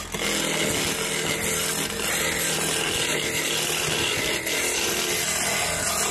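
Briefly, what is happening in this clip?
Wood lathe running while a turning chisel cuts into a spinning wooden handle blank: a continuous rough scraping of wood being shaved.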